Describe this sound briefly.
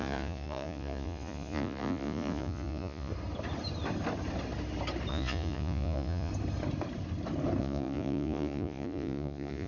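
Faun Rotopress refuse lorry running at the kerb while its rear lift empties wheelie bins: a steady engine drone with repeated knocks and clatters from the bins being hooked on, tipped and set down.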